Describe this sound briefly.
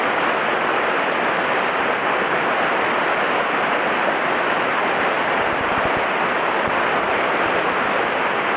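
A small mountain-stream cascade pouring over rocks into a pool: steady rushing water.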